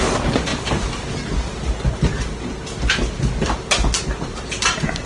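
Water poured from a small measuring cup into the plastic water trays in the base of an egg incubator: a brief faint trickle at the start, then a few light taps against the plastic.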